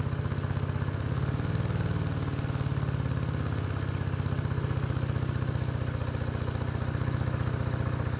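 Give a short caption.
Small single-cylinder engine running steadily while it belt-drives a generator that powers an arc welder.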